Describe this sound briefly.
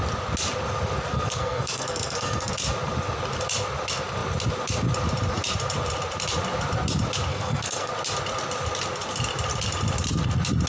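Two Beyblade Burst Turbo tops, Dead Hades and Emperor Forneus, spinning and clashing in a stadium: irregular sharp clicks of the tops knocking together over a steady hum.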